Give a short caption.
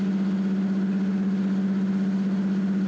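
Air compressor of a Romanian Class 40 (EA) electric locomotive running, a loud, steady drone with a strong low hum.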